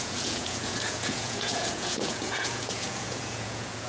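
A few faint, scattered taps and knocks, with one sharper click about two seconds in: an orange plastic cup held over a bulldog puppy's muzzle bumping and rattling as she walks on foam mats.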